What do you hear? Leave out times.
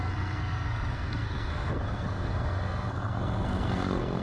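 Motorcycle on the move: a steady engine rumble mixed with wind rushing over the microphone, with no change in pace.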